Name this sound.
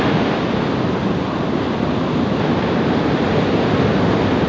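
ocean waves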